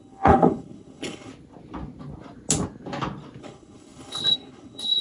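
Kitchen handling sounds: a sharp knock about half a second in and another near three seconds, with a few soft clicks between. Near the end come two short high beeps, the sort an induction cooktop's touch controls give.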